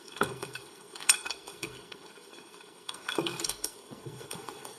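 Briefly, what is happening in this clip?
Slotted plastic spoon scraping cooked crab pieces off a plate into a pot of frying pepper sauce, with scattered clicks and knocks against the plate and pot over a low sizzle.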